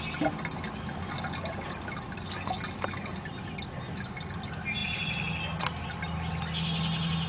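Distilled water trickling and dripping down the outlet tube into a plastic collection jug. It is condensate that ran off the solar still's inside walls all at once after they were tapped, with a few separate drips.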